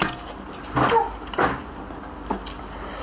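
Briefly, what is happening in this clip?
Eating by hand from stainless steel plates: fingers scooping and pressing rice against the metal, with many short clicks and taps.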